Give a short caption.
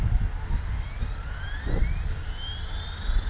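Electric Align T-Rex 500 RC helicopter spooling up.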